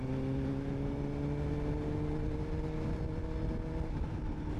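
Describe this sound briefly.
Suzuki GSX-S750's inline-four engine pulling under acceleration through its long-canister exhaust.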